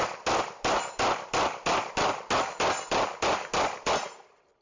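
Rapid string of semi-automatic pistol shots, about three a second, some thirteen in all, stopping a little after four seconds in as the last report dies away.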